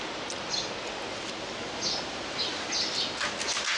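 Small birds chirping in short, repeated high calls, with a quick run of sharp clicks about three seconds in.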